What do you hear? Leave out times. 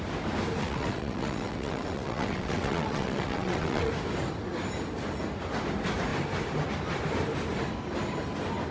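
R46 subway train running past along the platform, the rumble of its wheels and motors growing steadily louder.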